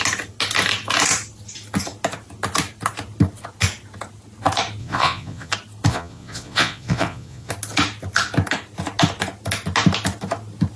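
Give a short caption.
Silicone pop-it fidget toy bubbles pushed through one after another by fingers.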